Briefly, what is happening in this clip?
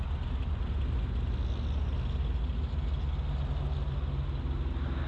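Classic car engines running slowly close by, a steady low rumble, with traffic noise around them.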